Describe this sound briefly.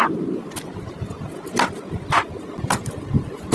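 Large kitchen knife chopping pineapple on a wooden cutting board.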